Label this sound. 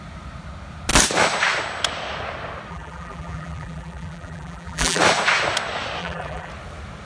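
rifle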